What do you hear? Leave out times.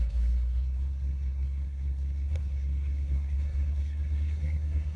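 Big-block V8 engine of a Ford bumpside pickup running steadily at a low speed, heard from inside the cab as a deep, even rumble.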